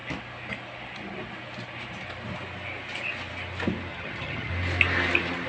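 A few light clicks and taps of eating at a table, over a steady room background, with a low hum that swells briefly near the end.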